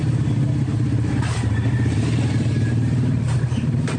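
A small engine running steadily with a fast pulsing low note, shifting slightly in pitch a couple of times.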